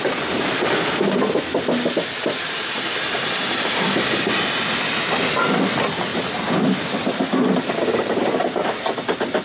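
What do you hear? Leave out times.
Steam locomotive working up a climb: repeated exhaust beats over a steady hiss of steam.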